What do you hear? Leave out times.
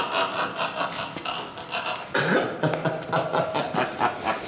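A person laughing in a long run of rapid, even pulses.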